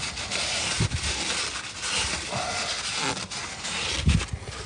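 A cloth rag rubbing and scrubbing inside the steel bush housing of a Range Rover L322's rear suspension, cleaning out the bore for a new bush: irregular scratchy wiping strokes with an occasional dull knock.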